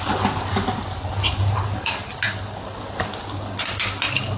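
Wooden spatula stirring thick masala gravy in a kadhai over a faint sizzle, with a few sharp clicks of a utensil against the pan, the loudest a quick cluster just before four seconds in.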